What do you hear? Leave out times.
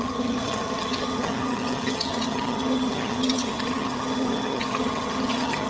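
Electric meat grinder running steadily with a constant motor hum while chunks of meat are fed into it and ground through its 8 mm plate. A few light clicks of meat and hands against the stainless steel feed tray.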